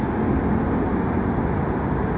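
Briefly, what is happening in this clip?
Electric commuter train (KRL) pulling away along the platform track: a steady low rumble of wheels and motors.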